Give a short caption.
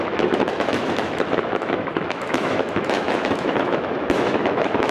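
Dense, continuous crackling and popping of many fireworks and firecrackers going off at once.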